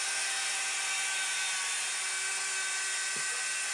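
Mafell electric chain beam saw with a carbide-tipped fine-cut chain running under load as it cuts through softwood beams: a loud, steady motor tone over the rasp of the chain. A short knock about three seconds in.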